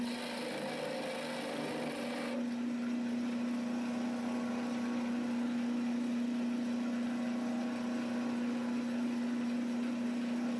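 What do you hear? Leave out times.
Wood lathe running with a steady hum while a turning tool cuts a tenon on a southern yellow pine spindle.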